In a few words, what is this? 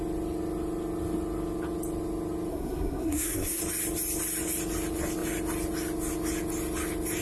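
spray gun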